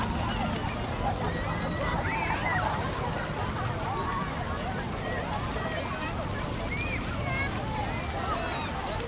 Warm day, children running and shouting, their feet hitting the water mirror.
[Tech.info]
Recorder : Tascam DR 40
Microphone : internal (stereo)
Edited on : REAPER 4.611
13 April 2014, ~16:00